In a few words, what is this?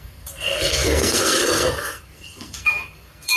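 slurping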